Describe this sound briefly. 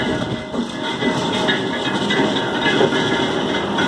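Railroad turntable bridge turning on its circular rail, a steady mechanical running noise with irregular clatter.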